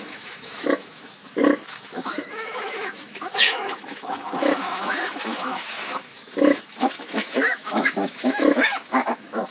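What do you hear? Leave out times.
A sow and her litter of nursing piglets grunting in short bursts throughout.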